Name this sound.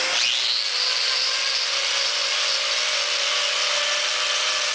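power tool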